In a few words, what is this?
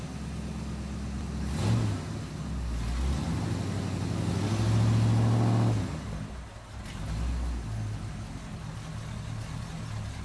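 tractor engine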